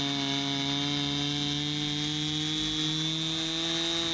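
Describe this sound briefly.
Husqvarna 455 Rancher two-stroke chainsaw, mounted in an Alaskan chainsaw mill, running at full throttle while ripping a wooden beam lengthwise.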